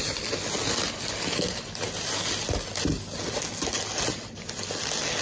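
Bubble wrap and plastic bags rustling and crinkling as hands dig through a cardboard box, with scattered sharp crackles and taps.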